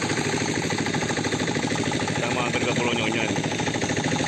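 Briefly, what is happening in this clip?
Engine of a motorised outrigger fishing boat running steadily under way, a loud, even, fast chugging that does not change.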